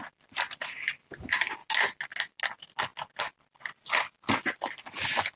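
Irregular clicks, taps and rustles of stationery being handled close to the microphone: a ruler being pressed and moved on a desk among pens and pouches.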